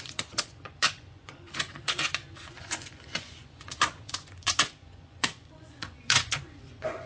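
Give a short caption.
Clear protective plastic film being peeled and crinkled off a folding phone by hand: irregular sharp clicks and crackles.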